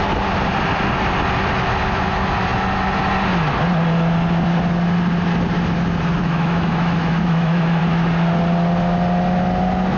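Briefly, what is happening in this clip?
Motorcycle engine running while riding, its note mostly steady with a few small shifts in pitch, over a constant rush of road noise.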